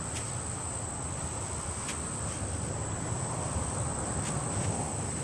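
Insects trilling steadily on one continuous high pitch, over a low background rumble with a few faint ticks.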